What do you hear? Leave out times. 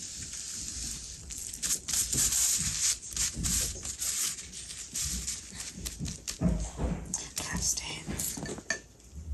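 Tissue paper crinkling, rustling and tearing as gloved hands handle it and smooth it onto a glue-coated board, in short irregular bursts.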